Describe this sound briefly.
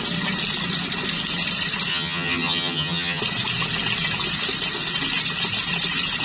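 Steady trickle of shallow running water, a constant even rush with a hiss on top.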